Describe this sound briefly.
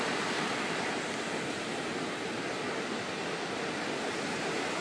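Surf washing onto a sandy beach: a steady, even rush of breaking waves with no clear pauses between them.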